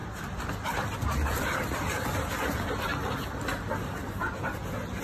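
Standard poodles moving about excitedly at a doorway, with small scuffling clicks and one low thump about a second in.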